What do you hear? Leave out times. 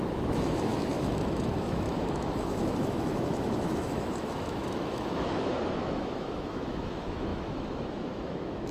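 Steady wind and surf noise on an open beach, an even rushing rumble with no distinct events.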